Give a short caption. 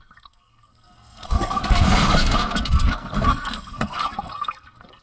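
Shallow stream water running over a rocky bed, heard through a half-submerged camera, with small splashes.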